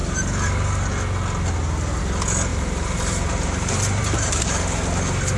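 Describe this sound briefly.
Side-by-side UTV's engine running steadily as it drives along a rough trail: an even low drone with scattered light clicks.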